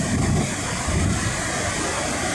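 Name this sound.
waterfall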